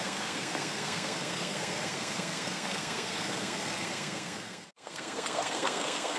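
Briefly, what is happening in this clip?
Small rocky stream flowing steadily.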